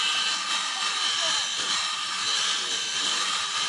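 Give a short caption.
Electric sheep-shearing clippers running steadily, a constant high motor whine as the handpiece cuts through a sheep's fleece.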